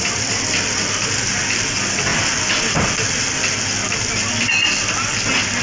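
Crêpe batter sizzling on a hot round crêpe griddle while a wooden T-shaped spreader is swept through it. A short knock comes about three seconds in, and a brief clink just before five seconds.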